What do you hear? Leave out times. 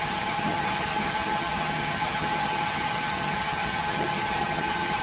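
Enclosed diode laser engraver with air assist running while it engraves a test grid into a rubber sheet: a steady machine hum under a constant high whine.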